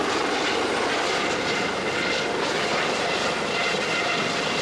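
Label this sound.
helicopter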